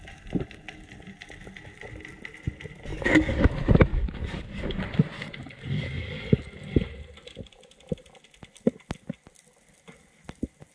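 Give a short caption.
Underwater sound from a GoPro in its housing during a freedive descent: muffled knocks, clicks and water rushing past the camera.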